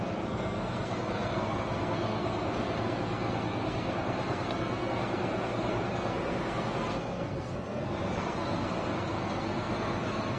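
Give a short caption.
Diesel engine of a Volvo semi truck running steadily, heard from inside the cab as the truck drives slowly.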